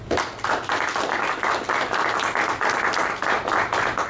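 Audience applauding, a dense spatter of hand claps that dies away near the end.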